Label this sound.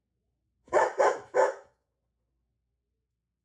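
dog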